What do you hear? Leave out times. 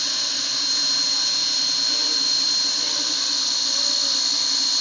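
Sierra Railway No. 3, a 4-6-0 steam locomotive under steam, giving off a steady hiss of escaping steam with a high whine held on one pitch.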